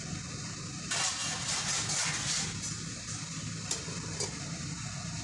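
A steady low mechanical hum from the kitchen, with a burst of hissing noise from about a half to two and a half seconds in and a couple of light clicks later, as a metal lid goes on a pan of rice on the stove.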